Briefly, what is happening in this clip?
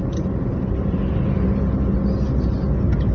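Car driving at steady speed, heard from inside the cabin: a steady low engine and tyre rumble with a faint steady whine and a few light knocks.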